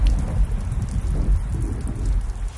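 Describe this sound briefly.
Heavy rain falling steadily.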